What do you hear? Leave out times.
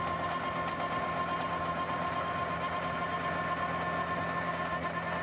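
Compact tractor's engine running under load, driving a Skorpion forestry mulcher as it shreds brush and saplings, with a steady high whine over the engine noise.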